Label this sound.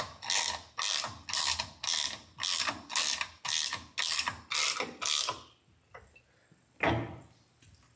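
ratchet wrench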